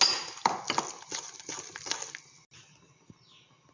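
Wooden spoon stirring a thick biscuit-and-milk batter in a glass bowl, knocking against the glass several times in the first two seconds before the stirring goes quiet.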